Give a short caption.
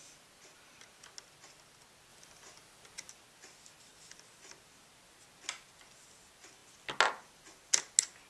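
Scattered small, sharp clicks of a small Phillips screwdriver working the side screws that hold a laptop's LCD panel in its metal brackets. The clicks come a few at a time.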